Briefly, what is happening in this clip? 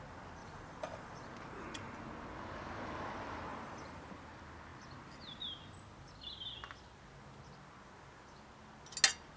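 Sharp metal clicks and taps from a crank arm being fitted onto a bicycle's bottom bracket spindle and its bolt worked with a hex key.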